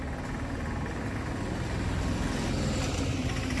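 A motor vehicle engine running close by, getting a little louder toward the end.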